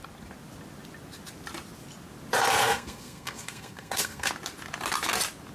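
Thin tinplate toy bus body being prised apart by hand: a short rasping scrape near the middle, then a run of small metallic clicks and scrapes.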